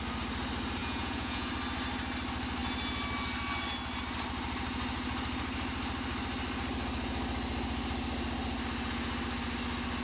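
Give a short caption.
Large vertical band saw running steadily while cutting blocks of teak, a continuous machine hum with the steady noise of the blade in the wood.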